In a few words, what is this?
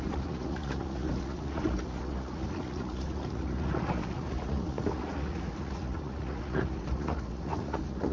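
boat engine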